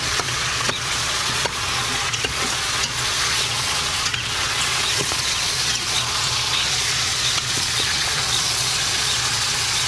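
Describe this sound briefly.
Pork shoulder pieces sizzling as they brown in hot oil in an Instant Pot's stainless steel inner pot on the sauté setting, with frequent clicks and scrapes of a metal spoon turning the meat against the pot.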